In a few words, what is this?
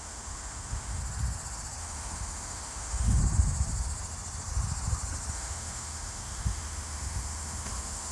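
insect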